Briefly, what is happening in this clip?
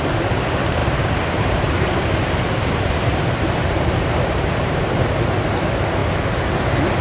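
Ocean surf breaking close by: a steady, even rush of water with no single wave crash standing out.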